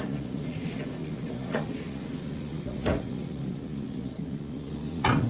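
Frying pan of oil heating on a gas stove: a few sharp ticks and clicks, two close together near the end, over a steady low hum.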